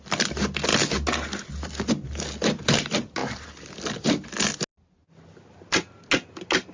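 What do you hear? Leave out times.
Hand-played slime being squeezed, pressed and poked, making a run of sharp wet clicks and crackles as trapped air pops.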